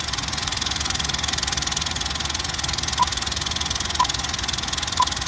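Old film projector running with a rapid, even clatter. From a little past halfway a short beep sounds once a second, three times, ticking off a film countdown leader.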